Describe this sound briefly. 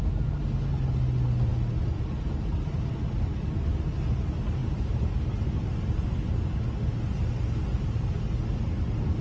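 Steady road noise inside a moving car: the engine running and the tyres on wet pavement.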